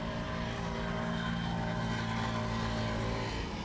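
A distant engine hum with a steady low drone swells to a peak about two seconds in, then fades away.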